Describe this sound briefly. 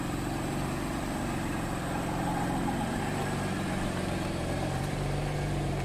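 BMW M3's twin-turbo straight-six engine running steadily at idle and low revs as the car creeps along.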